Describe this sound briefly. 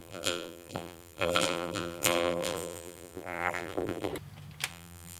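Irregular knocks, clanks and scrapes of a large fuel tank being pushed and shifted up into its hangers beneath a Jeep.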